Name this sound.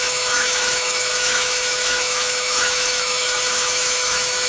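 bowl cutter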